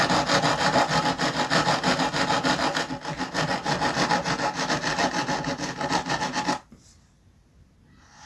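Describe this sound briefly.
Small hand sanding stick rubbed rapidly back and forth on thin wooden dollhouse trim, smoothing a repair.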